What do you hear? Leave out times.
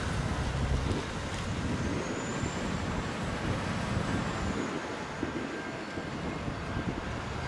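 Fire trucks driving past on a street, their heavy diesel engines running amid tyre and traffic noise.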